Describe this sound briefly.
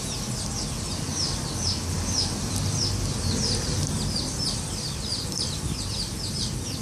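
Small birds chirping continuously: rapid, high-pitched, short chirps overlapping in a busy chorus, over a low steady hum.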